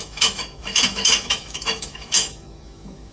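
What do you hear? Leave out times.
Metal clicks and light rattling as a stainless-steel pump safety guard is fitted and its screw tightened by hand tool.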